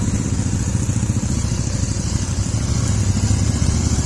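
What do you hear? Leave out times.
A vehicle engine idling steadily, a low even drone with no revving.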